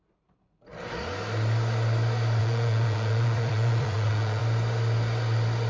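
Belt-driven 3D-printed two-stage regenerative supercharger switched on about half a second in, spinning up quickly and then running steadily at 6,000 rpm for a boost test: a loud, even hum with a broad hiss of moving air.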